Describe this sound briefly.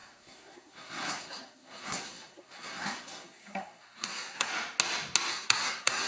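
A wood chisel being struck again and again, chopping out a mortise in a wooden beam.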